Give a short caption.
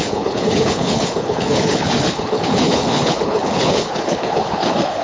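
ICF passenger coaches rolling past at a sedate pace, their wheels clicking in a steady rhythm over a continuous rumble.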